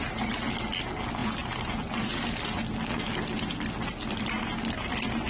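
A full pot of sour salmon soup simmering, with faint steady bubbling and small scattered pops.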